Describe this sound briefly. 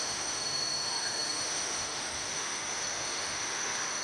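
Freight train's covered hopper cars rolling past on the rails: a steady rolling noise with a thin, high wheel squeal held throughout.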